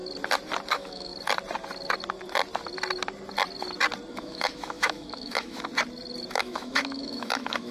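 Kitchen knife chopping green onion on a plastic cutting board: sharp taps, about two a second. Behind it, a faint insect calls in short, repeated high notes.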